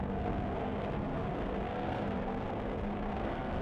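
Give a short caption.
Honda CRF150 dirt bike's single-cylinder four-stroke engine running hard under racing throttle, heard loud from on board. Its pitch rises and falls as the rider works the throttle and gears.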